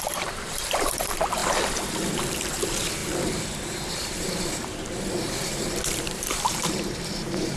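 Water splashing and sloshing, with a few short clicks, as a hooked small smallmouth bass is fought and reeled in on a spinning rod and reel.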